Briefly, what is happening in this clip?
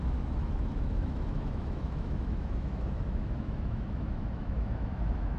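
Steady road traffic.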